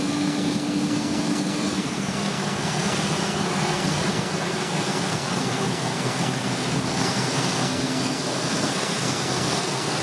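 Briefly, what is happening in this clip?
Hyundai Tiburon with an aftermarket Magnaflow cat-back exhaust cruising at highway speed, heard from inside the cabin: a loud, steady engine and exhaust drone over road and wind noise.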